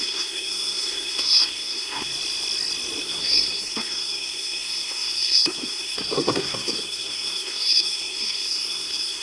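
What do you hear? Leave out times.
Night insects trilling steadily.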